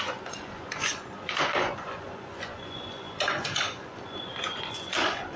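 Clicks and knocks of a Dell Latitude E6410 laptop chassis being handled and turned over on a table, its plastic and metal body bumping and clicking, in a few clusters with the loudest knock near the end.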